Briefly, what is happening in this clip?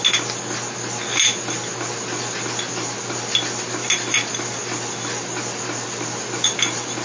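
Two metal ice cream scoops tapping and clinking against each other: a few dozen light metallic clicks, each with a brief ring, spaced irregularly. A faint steady low hum runs underneath.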